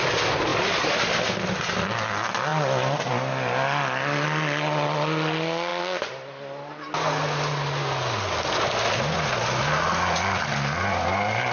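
Rally car engine revving hard on a gravel stage, its pitch climbing and falling repeatedly with the throttle. The sound drops away briefly about six seconds in, then the engine comes back revving up and down.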